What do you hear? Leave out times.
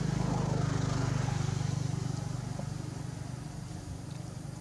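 A motor vehicle passing by.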